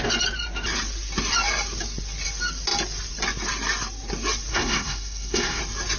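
Steel ladle stirring and scraping rice and spices frying in oil in the bottom of a pressure cooker: a steady sizzle with sharp clinks of the ladle on the pot, the loudest about three seconds in.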